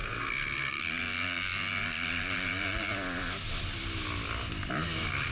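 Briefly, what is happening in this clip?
Dirt bike engine ridden hard, its revs rising and falling again and again through the gears, with wind rushing over a helmet-mounted microphone.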